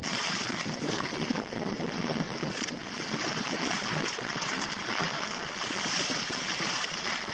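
Strong wind buffeting the microphone and choppy water rushing and splashing along the hull of a Hobie sailing trimaran, a steady rush of noise. About a third of a second in, it changes abruptly from a low rumble to a brighter hiss.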